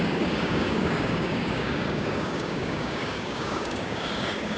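Steady wash of ocean surf on a cobble and rock shoreline.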